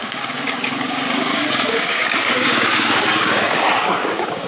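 A small engine running with an even pulse, growing louder in the middle, then the sound cuts out abruptly near the end.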